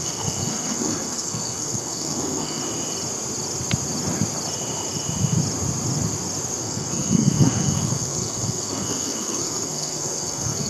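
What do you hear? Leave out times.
Insects in the grass trilling in a steady, high, finely pulsing chorus.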